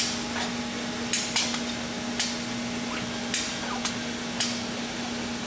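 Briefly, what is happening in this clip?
Hard-disk media loading robot running.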